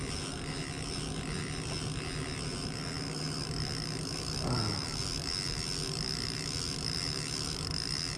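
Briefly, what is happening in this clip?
Small Mercury outboard motor running steadily at trolling speed: an even, unbroken drone with a thin high tone held above it.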